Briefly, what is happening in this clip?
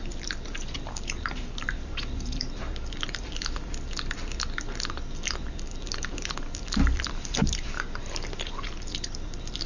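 Close-miked wet mouth sounds of spit painting: licking, lip smacks and saliva clicks in a quick, irregular crackle.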